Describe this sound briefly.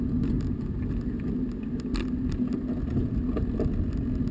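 Riding a loaded touring bicycle along a road: wind rushing over the microphone with tyre noise underneath and a few sharp ticks.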